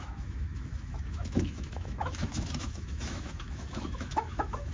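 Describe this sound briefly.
Domestic chickens clucking, several short clucks in clusters, over a steady low rumble.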